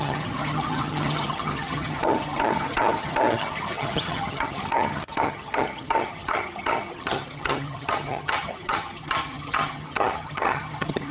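Hatchet chopping a notch into a bark-on log: a run of sharp wooden knocks, scattered at first, then a steady rhythm of about three strikes a second from the middle on.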